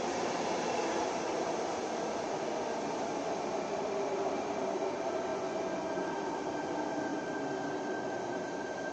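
Sydney Trains double-deck electric train running into an underground station platform and slowing down: a steady, loud rumble of wheels on rail echoing in the station box. A thin, steady high squeal joins about halfway through as it brakes.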